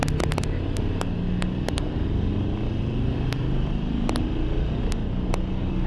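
2009 Harley-Davidson Sportster 1200 Low's air-cooled V-twin engine running under way at low speed, its pitch rising and dropping a few times as the bike accelerates. Scattered sharp ticks sound over it.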